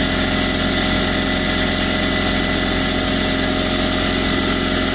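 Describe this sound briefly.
Wet/dry shop vacuum motor running steadily, sucking the water out of a camper's hot water tank through a hose to winterize it.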